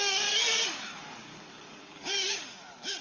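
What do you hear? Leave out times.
Clockwork-modified Picco Boost .28 two-stroke nitro engine in an RC truck revving in several loud bursts, its pitch rising and falling with the throttle, while still on its first tanks of break-in fuel.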